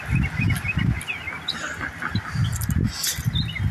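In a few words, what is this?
bird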